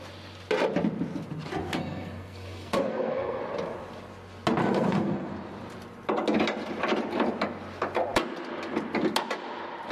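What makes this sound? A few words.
drill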